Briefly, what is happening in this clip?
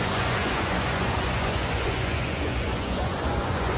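Fountain water pouring over granite ledges and splashing into a pool, a steady rush of falling water.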